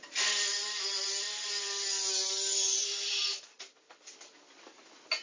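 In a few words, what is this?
reciprocating saw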